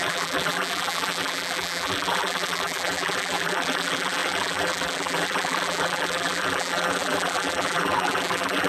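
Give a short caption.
Shallow mountain stream running over rocks and small cascades.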